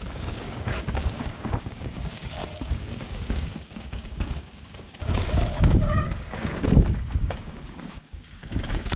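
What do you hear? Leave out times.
Mountain bike descending a rough dirt trail: tyres crunching over dirt and rocks, and the bike knocking and rattling on the bumps, with a heavy low rumble of wind throughout.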